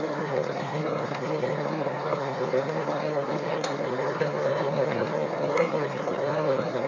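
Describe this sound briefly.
Tractor-driven wheat thresher running steadily under load.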